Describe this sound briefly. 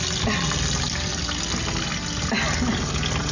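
Water running steadily from a tub faucet and splashing onto feet in a small shower tub.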